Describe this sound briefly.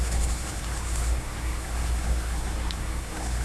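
Scattered light clicks and taps of a computer mouse and keyboard during desktop 3D-modelling work.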